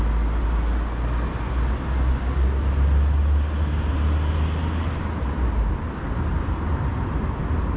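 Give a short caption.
Street traffic noise.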